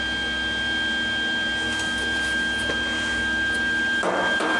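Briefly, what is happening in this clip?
MIG welder laying a row of short tack welds along the steel edge of an MGB door skin.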